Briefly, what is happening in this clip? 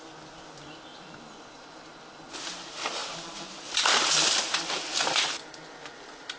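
A colony of giant honeybees humming steadily around their open comb.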